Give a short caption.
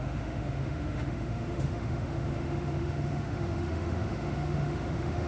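Heavy vehicle's engine pulling up a steep climb.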